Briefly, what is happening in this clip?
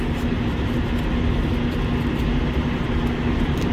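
Semi truck's diesel engine idling steadily: a constant low hum and rumble.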